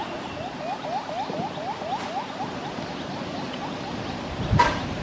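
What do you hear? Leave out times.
A rapid, steady series of short repeated chirping calls from a small animal in the background.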